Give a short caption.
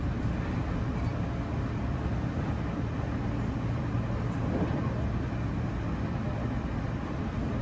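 Running sound of a JR 311-series electric multiple unit heard inside the passenger car while travelling at speed: a steady, even rumble of wheels on rail and running gear.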